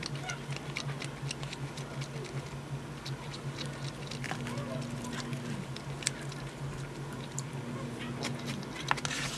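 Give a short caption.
Wooden chopsticks clicking and scraping against a paper bowl while stirring and picking up poke-bowl food, with faint chewing: many small, irregular taps, quiet overall.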